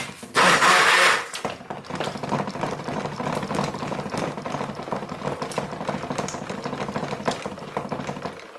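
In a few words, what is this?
stick blender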